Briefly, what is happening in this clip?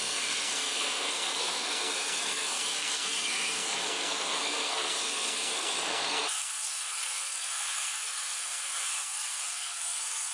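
Portable table saw running with its blade cutting through the melamine-topped particleboard base of a crosscut sled as the sled is pushed through.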